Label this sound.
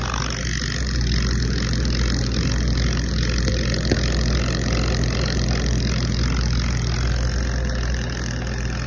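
beard trimmer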